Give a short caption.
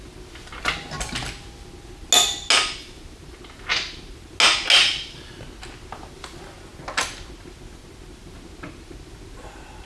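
Impact wrench hammering on the engine-mount bolts: a few short bursts.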